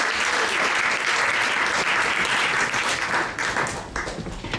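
Theatre audience applauding, many hands clapping at a steady level, then thinning out and fading over the last second or so to a few scattered claps.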